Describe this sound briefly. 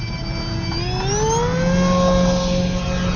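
Twin brushless outrunner motors (AeroStar 3536 850KV) spinning three-blade propellers on an Avios Albatross HU-16 V2 RC flying boat, a layered electric whine during its belly takeoff.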